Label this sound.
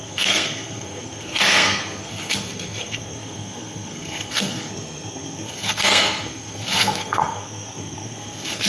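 tap water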